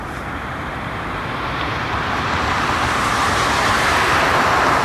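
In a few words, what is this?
train horn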